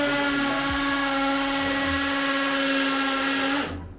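Electric drill boring into a tiled bathroom wall, running at one steady pitch, then winding down near the end.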